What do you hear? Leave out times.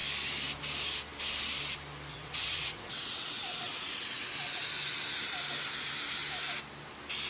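Aerosol spray can of sealant hissing in many short bursts.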